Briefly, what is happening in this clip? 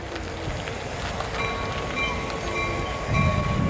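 Diesel locomotive approaching at slow speed.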